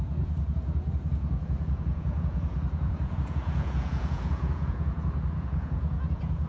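City street traffic: a car passes, swelling and fading about halfway through, over a steady low rumble of wind on the phone's microphone.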